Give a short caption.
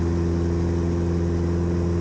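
Pitts S-1C biplane's piston engine and propeller heard from the open cockpit, running steadily.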